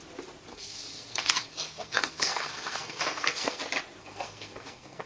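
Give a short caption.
Sheet of paper rustling and crinkling as it is lifted and moved.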